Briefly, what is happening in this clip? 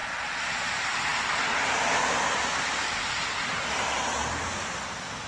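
A car driving past on the street.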